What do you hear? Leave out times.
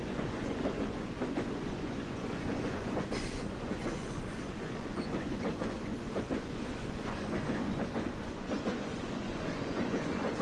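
Southern Pacific freight train rolling past close by: the steady rolling and rattling noise of boxcars, hoppers and trailer-on-flatcar cars, with wheels clicking over rail joints.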